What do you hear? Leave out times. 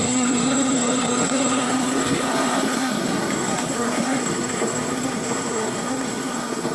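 Radio-controlled P-51 Mustang model airplane's motor running steadily at low throttle.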